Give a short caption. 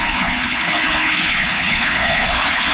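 Steady rushing hiss with a few sharp knocks and clatters.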